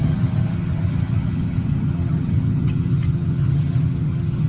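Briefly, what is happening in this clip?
A steady low engine hum that holds one even pitch throughout.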